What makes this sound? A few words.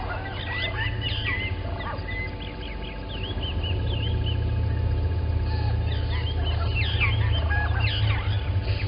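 bird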